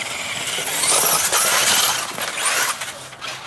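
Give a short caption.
Radio-controlled car's motor whining in several bursts as it speeds up and slows down across snow.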